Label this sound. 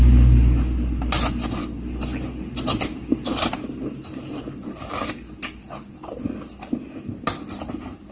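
spoon scraping ice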